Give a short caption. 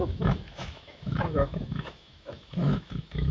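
Pigs grunting.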